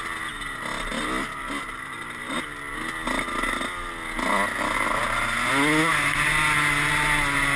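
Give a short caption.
Dirt bike engine ridden hard over a motocross track.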